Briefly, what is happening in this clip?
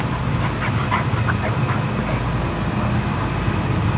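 Bullmastiff puppy and adult Bullmastiff at play.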